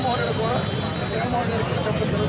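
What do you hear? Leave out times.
A man speaking Telugu into a bank of press microphones over a steady din of street and crowd noise.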